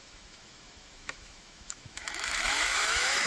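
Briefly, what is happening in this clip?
Chainsaw cutting firewood in two runs.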